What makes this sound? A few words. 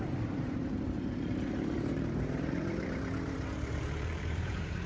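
vehicle engine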